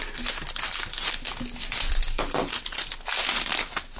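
Magic: The Gathering booster pack's foil wrapper being torn open and crinkled in the hands: a dense run of crinkling and tearing rustles, busiest near the end.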